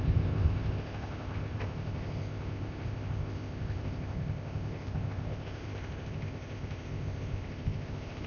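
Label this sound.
machinery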